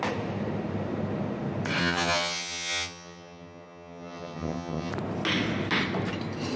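MIG welding arc crackling and hissing on thick mild steel for about a second, starting about one and a half seconds in, over a steady workshop hum. Scattered metallic clicks and clanks follow in the second half.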